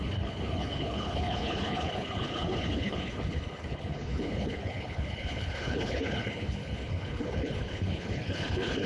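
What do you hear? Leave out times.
NS Sprinter New Generation electric multiple unit pulling out of the station. Its electric drive gives several steady high whines and a tone that rises as the train gathers speed, over a low rumble and clatter of the wheels on the track.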